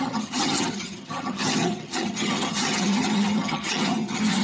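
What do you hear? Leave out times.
Automatic contour-cutting label cutters running, a steady mechanical whirring and rattling as the sheets feed and the cutting head moves.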